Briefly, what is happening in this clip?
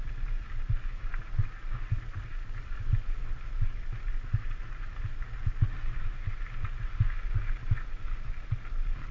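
Mountain bike riding over a dirt single track, heard from a camera mounted on the bike or rider: a steady low rumble with frequent thumps and rattles as the bike jolts over bumps and rocks.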